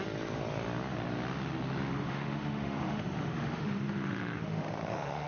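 Several motocross bikes' engines racing at once. They rise and fall in pitch as the riders work the throttle over the jumps, with one engine rising to a high pitch near the end.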